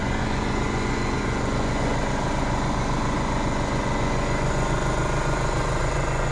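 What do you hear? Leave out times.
A motor or engine running steadily at one pitch.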